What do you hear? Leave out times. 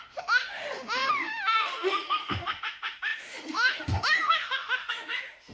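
A toddler laughing hard: long runs of quick, high-pitched belly laughs, broken by a few short pauses for breath.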